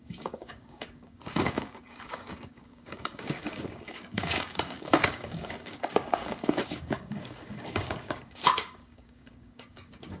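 Plastic packaging crinkling and rustling, with irregular sharp clicks and knocks from a plastic airsoft rifle being handled and its parts fitted together.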